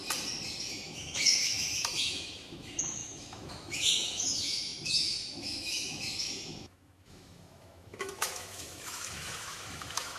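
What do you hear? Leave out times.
Small birds chirping busily and continuously.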